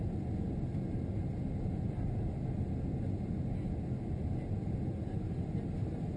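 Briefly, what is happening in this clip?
Steady low rumble of a Boeing 777-300's engines and airflow heard inside the passenger cabin during the approach to landing, even throughout with no distinct events.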